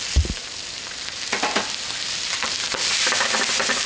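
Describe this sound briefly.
Chicken wings and chopped vegetables sizzling in coconut oil in a frying pan, with a metal utensil clicking and scraping against the pan as they are stirred.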